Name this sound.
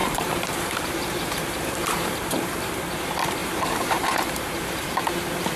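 bee nest handling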